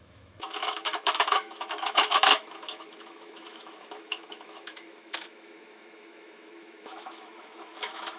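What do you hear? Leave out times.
Thin stainless-steel tube and sheet-metal tin clattering and clinking as the tube's cut tabs are worked into a hole in the tin's lid: a quick run of metal rattles and knocks.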